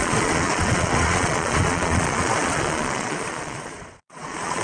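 Steady rushing of flowing water, with irregular low rumbles of wind on the microphone. The sound fades out and straight back in about four seconds in.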